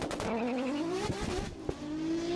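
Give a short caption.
Twin-turbo V6 of an Audi RS4 sedan through its bassy, dull-toned exhaust, going from a low idle to hard revving.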